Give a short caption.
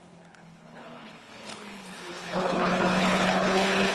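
Hatchback race car's engine revved hard, its pitch climbing and dropping again and again as it accelerates and lifts between slalom cones.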